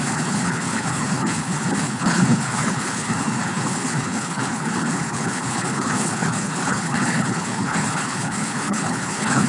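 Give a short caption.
Steady rushing background noise with no distinct events, such as a microphone picks up from a room or from traffic.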